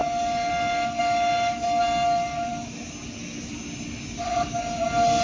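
CNC router spindles running through a wood panel: a steady, high whine over a rumbling machine noise. The whine drops away about two and a half seconds in, returns a second and a half later, and breaks off twice briefly near the end.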